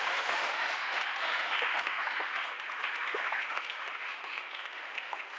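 An audience applauding, a dense run of clapping that slowly dies down over the last few seconds.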